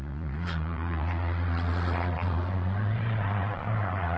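A motor vehicle engine running steadily, heard as a low, even hum.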